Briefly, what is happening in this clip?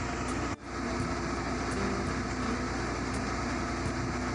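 Fast boat's engines running steadily under way, with the rush of wind and water over the hull.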